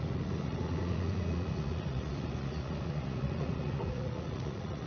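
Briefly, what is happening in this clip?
Cabin sound of a New Flyer DE60LFR diesel-electric hybrid articulated bus under way: a steady low drone of drivetrain and road noise, with the engine note swelling and easing several times as the bus moves.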